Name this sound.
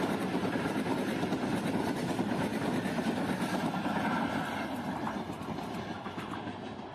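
train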